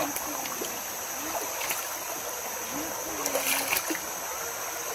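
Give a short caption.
Shallow rocky stream flowing and splashing over stones.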